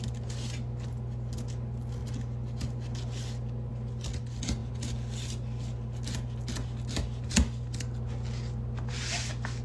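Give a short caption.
Pencil point engraving deep grooves into a styrofoam tray: a rapid run of faint, scratchy strokes.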